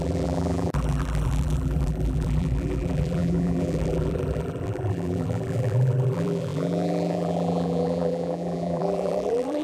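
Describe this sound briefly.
Car engines accelerating away one after another, each one's pitch climbing as it revs up.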